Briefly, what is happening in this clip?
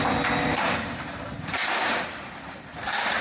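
Construction-site crane lift: a steady engine hum with irregular knocks and clattering bursts scattered through it.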